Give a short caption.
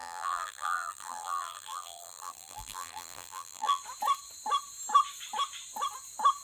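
White-breasted waterhen calls.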